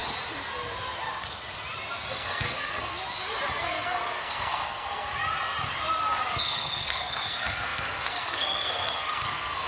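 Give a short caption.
Volleyball being played in a large, echoing gym: many overlapping voices of players and spectators talking and calling, with frequent ball hits and bounces and a few brief, high sneaker squeaks on the court.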